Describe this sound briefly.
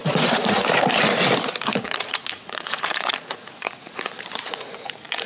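Plastic packaging crinkling and rustling as it is handled and opened, with a few sharp clicks and taps.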